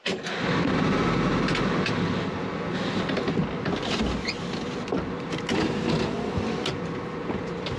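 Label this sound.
truck engine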